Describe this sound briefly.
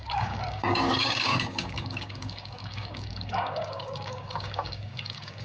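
Chicken khurma gravy simmering in an aluminium pot on the stove, a steady patter of small bubbling pops.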